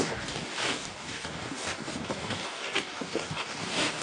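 A backpack being shoved and crammed into a plastic kayak's hatch: fabric rustling and scraping against the hull, with irregular knocks, the sharpest just after the start, over wind on the microphone.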